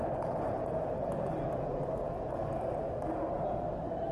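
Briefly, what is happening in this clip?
Scattered light clicks of table tennis balls bouncing and being struck, over a steady hum and faint chatter in a large gym hall.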